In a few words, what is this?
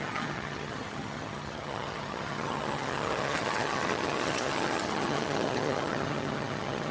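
train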